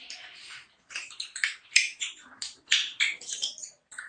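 Close-up eating sounds of rice and curry eaten by hand: an irregular run of short, wet mouth smacks and clicks from chewing, several a second.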